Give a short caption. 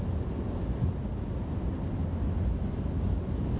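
Steady road, wind and engine noise inside a pickup truck's cab cruising at highway speed.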